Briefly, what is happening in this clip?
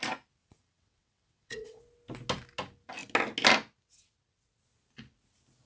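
Fly-tying handling noise at the vise: two clusters of short clatters and knocks from tools and materials being handled and set down.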